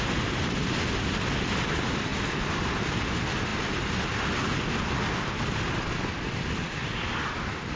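Steady rush of wind buffeting the microphone while riding a scooter at road speed, with engine and road noise underneath; it eases slightly near the end.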